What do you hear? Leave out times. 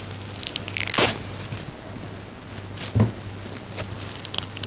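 Foam bath sponge being torn apart close to the microphone: soft crackling.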